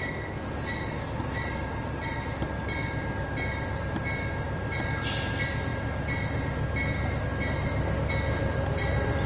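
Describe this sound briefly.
A GE Genesis diesel locomotive hauling a passenger train draws steadily closer, its engine and wheel noise growing louder throughout.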